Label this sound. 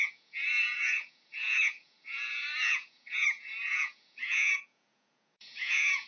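monkey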